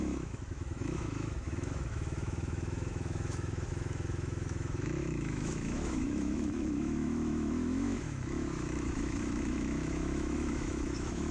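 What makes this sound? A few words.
motorcycle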